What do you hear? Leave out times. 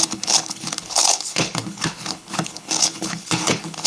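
MF8 Gigaminx puzzle being turned by hand.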